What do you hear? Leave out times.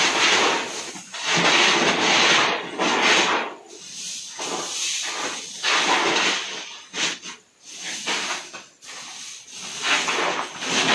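Wheat grain scooped with a metal pan and poured into a woven plastic sack.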